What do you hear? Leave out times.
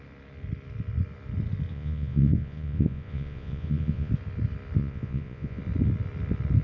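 Motorized backpack crop sprayer running with a steady drone.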